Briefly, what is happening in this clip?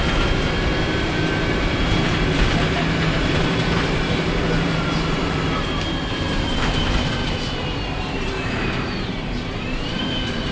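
MAN 18.220 bus with an Alexander Dennis ALX300 body, heard from inside the saloon while driving: the engine runs under a set of high whistles that slowly glide up and down in pitch.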